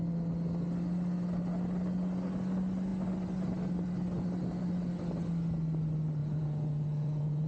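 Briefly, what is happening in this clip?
Kawasaki Z900's inline-four engine running under way.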